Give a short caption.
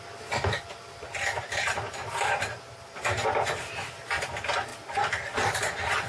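Small tools and plastic parts being handled while the transmission is disconnected from an RC crawler chassis: irregular clicks, taps and scraping.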